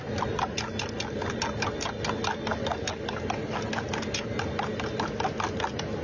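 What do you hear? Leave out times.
Metal whisk beating egg batter in a metal bowl.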